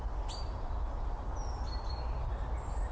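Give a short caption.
Outdoor ambience: many birds calling and chirping on and off throughout, over a steady low rumble and hiss.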